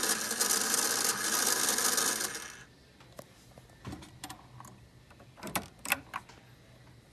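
Small electric motor of a VEX Robotics build whirring through its gears, stopping about two and a half seconds in. Scattered light clicks and knocks follow.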